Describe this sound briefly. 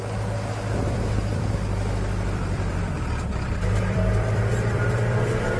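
Heavy diesel machine engine running hard.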